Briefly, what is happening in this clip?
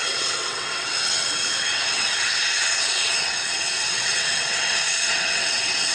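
Learjet 45XR's twin Honeywell TFE731 turbofans running at taxi power, a steady high-pitched whine.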